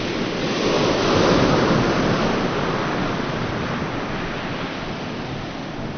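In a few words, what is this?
ocean waves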